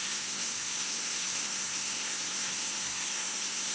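Ground beef sirloin sizzling in a hot frying pan, a steady, even hiss, with a faint low hum underneath.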